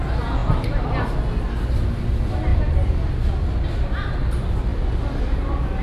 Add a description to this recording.
Traditional evening market, traffic sound